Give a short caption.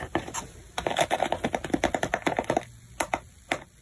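Handmade paper craft pieces being handled close to the microphone: stiff paper crinkling and rustling in several spells, with sharp clicks and taps of paper between them.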